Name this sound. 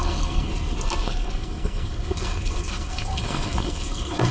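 pouring water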